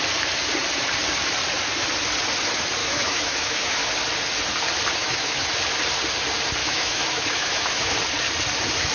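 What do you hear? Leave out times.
Pool fountain spraying water that rains back down onto the shallow pool's surface: a steady, dense splashing and pattering of droplets on water.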